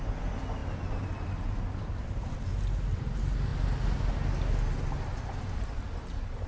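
Steady street traffic noise: a continuous low rumble with no single event standing out.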